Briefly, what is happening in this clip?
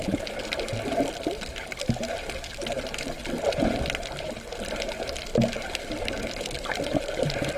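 Water sloshing and bubbling around a snorkeler's underwater camera, with irregular gurgles and a few sharp knocks.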